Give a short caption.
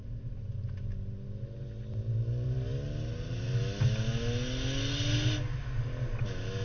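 Exhaust of a 1997 BMW 520i's M52B20 2.0-litre straight-six, decatted and running through a Scorpion rear muffler, heard right at the tailpipes while driving.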